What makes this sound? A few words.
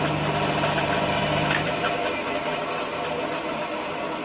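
bandsaw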